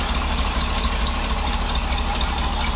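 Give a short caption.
The 1984 GMC Sierra 7000 dump truck's 366 gas V8 running steadily.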